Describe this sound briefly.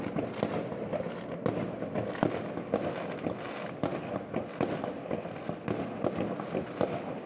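Many fireworks and firecrackers going off at once: a dense, continuous crackle of bangs with no let-up.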